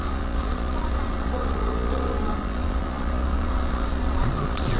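Steady electrical mains hum in the recording, with one sharp click about four and a half seconds in.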